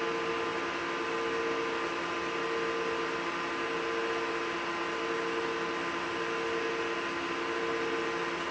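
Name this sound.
testing machine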